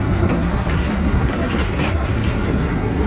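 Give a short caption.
211 series electric multiple unit running along the track, heard from inside the train just behind the cab: a steady rumble of wheels and running gear on the rails, with a faint hum from the motors.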